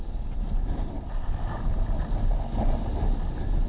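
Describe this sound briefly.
Strong wind buffeting the microphone of an action camera mounted on a windsurf boom, mixed with the rush and splash of the board planing through choppy water.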